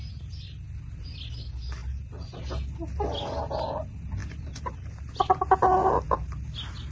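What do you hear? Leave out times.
Chickens clucking during a dust bath.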